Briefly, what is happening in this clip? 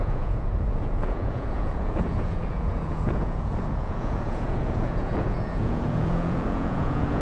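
Nissan 370Z roadster driving with the top down: heavy wind buffeting on the microphone and road noise.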